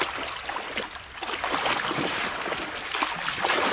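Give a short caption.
Dogs wading and splashing through a shallow stream, water sloshing and spraying in repeated surges over the running stream.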